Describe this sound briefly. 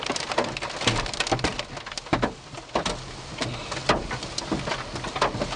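Heavy rain and hail hitting a truck, heard from inside the cab: a dense, steady drumming with many sharp knocks of hailstones striking the roof and glass.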